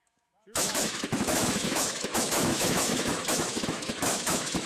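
Several carbines firing at once, rapid and overlapping shots from a line of shooters starting about a second in and going on without a break.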